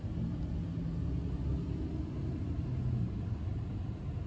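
Steady low rumble of vehicle engines, with a faint hum and no sudden sounds.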